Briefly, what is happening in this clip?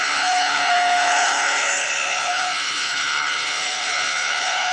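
Ultra-micro RC plane's small electric motor and propeller whining at high throttle, the pitch shifting as the throttle is worked.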